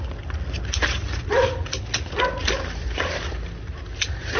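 Hand pruning shears snipping through sugar-apple branches: a series of sharp, irregular clicks, with a few short cries in between.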